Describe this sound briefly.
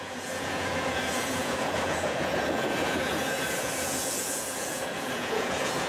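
A CN freight train's GE diesel locomotives approaching with the horn sounding; the horn grows louder.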